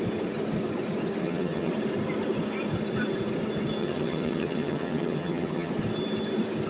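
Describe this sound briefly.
Steady engine and propeller drone of a small high-wing plane in flight, heard inside the cabin, with an even low hum that does not change.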